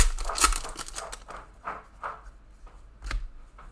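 A trading-card pack wrapper being torn open and crinkled by hand, loudest in the first second. Lighter rustles and clicks follow as the cards are handled.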